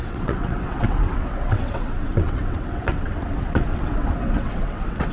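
Footsteps climbing concrete overpass stairs edged with metal nosing strips, an even tread of about a step and a half per second.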